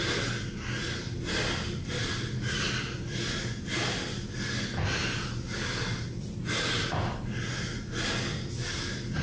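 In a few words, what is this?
breathing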